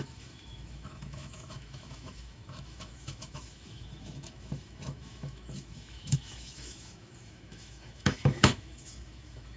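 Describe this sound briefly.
Large steel tailor's shears cutting blouse fabric and its paper pattern on a wooden table: soft snipping and rustling with scattered clicks.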